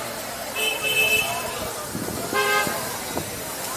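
Two short car horn toots on a busy street, one about a second in and one just before three seconds in, over street chatter and traffic.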